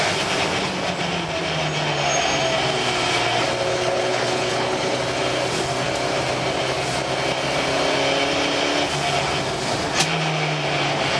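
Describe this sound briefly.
Turbocharged Volvo 360 race car's four-cylinder engine driven hard on track, heard from inside the cockpit: the engine note repeatedly climbs under acceleration and drops under braking and gear changes.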